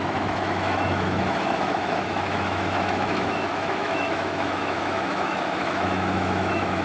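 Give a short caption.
Kubota combine harvester's diesel engine running steadily, a deep hum under a dense mechanical rush.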